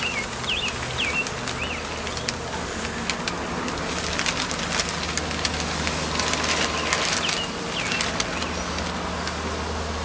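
Honeybees from an open hive buzzing in a steady low hum, with light clicks and scrapes from the wooden hive frames being handled. A bird chirps a short phrase near the start and again past the middle.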